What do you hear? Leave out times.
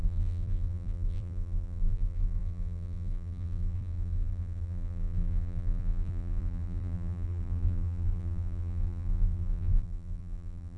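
Steady low rumble of a car driving along a narrow asphalt road, heard from inside the cabin: engine and tyre noise.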